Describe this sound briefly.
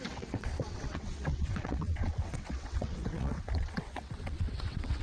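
A pony's hooves clopping along a hill track under its rider.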